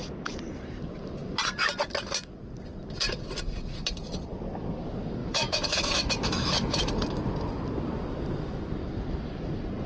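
Metal clinking and clattering in three short bursts, a camp billy can and cup being handled by the fire to boil water for coffee, over a steady low hiss.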